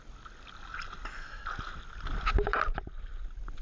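Water sloshing and lapping against a waterproof action camera held at the surface, with a quick run of sharp splashes about two and a half seconds in.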